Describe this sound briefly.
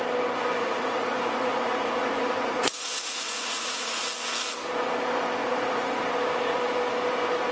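Electric arc welding tack-welding a new steel hull plate onto a steel boat hull.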